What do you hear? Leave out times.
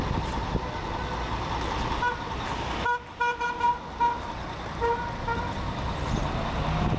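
Street traffic running steadily.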